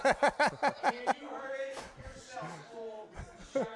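A man laughing heartily in a quick run of about seven 'ha's over the first second or so, followed by quieter muffled talk and chuckling.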